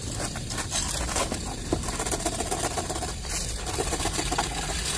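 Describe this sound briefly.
A blade scraping and cutting through the rubber of a used motorcycle tyre's bead in repeated strokes, splitting it open to free the steel bead wire inside.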